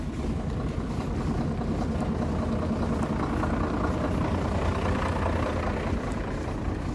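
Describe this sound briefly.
Steady low drone of idling lorry and car engines.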